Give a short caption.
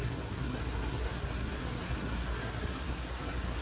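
Steady low rumble of a CRRC-built MBTA Orange Line subway car running on the track, heard from inside the car.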